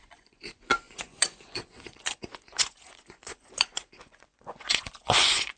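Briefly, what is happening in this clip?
Close-miked eating: crunching bites and chewing of fried chicken.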